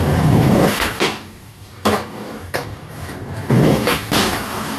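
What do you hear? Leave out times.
Skateboard on a concrete floor: wheels rolling with a low rumble, broken by repeated sharp clacks and knocks from the tail popping and the board landing.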